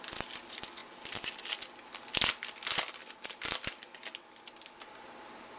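Crinkling and tearing of a foil trading-card pack wrapper as it is torn open, a run of sharp crackles that dies down near the end.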